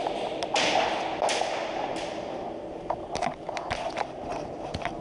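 Scattered sharp cracks of airsoft fire and BBs striking cover, irregularly spaced, with a quick cluster about halfway. The cracks echo off the hard walls of a large concrete hall.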